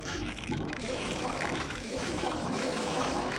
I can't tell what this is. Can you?
Sound effects > Human sounds and actions
burpfart biomachine 1 - premix 3
pass-gas, bubble-up, exhale, vomit, flatulate, fart, break-wind, rift, let-one-slip, air-biscuit, eruct, cut-the-cheese, diarrhea, poot, hiccup, death-metal, burp, discharge, rip, cesspit, belch, toot, expel, gurgle, one, regurgitate